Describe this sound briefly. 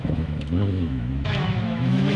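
Rally cars at full speed on a gravel stage, one pass after another, including a Hyundai i20 and a Škoda Fabia. Each engine revs hard and drops sharply with gear changes and lifts, over the noise of tyres on loose gravel.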